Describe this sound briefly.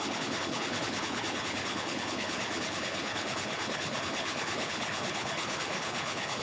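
Water-powered frame saw with several blades sawing through a log.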